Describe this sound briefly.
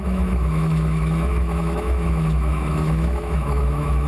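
Nissan 240SX's turbocharged SR20DET four-cylinder, heard from inside the cabin, revving up and down again and again through a drift run, with the tyres squealing underneath.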